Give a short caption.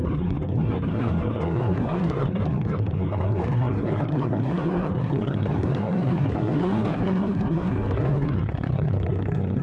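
Motorcycle engine running at a steady cruising speed under way, with wind buffeting the microphone.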